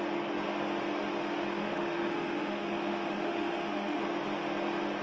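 Induction brazing machine running steadily while its coil heats a steel cutter red-hot for brazing: a steady hum of a few low tones over an even hiss.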